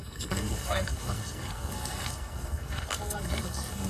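Low, steady rumble of a car heard from inside the cabin, with soft talking over it.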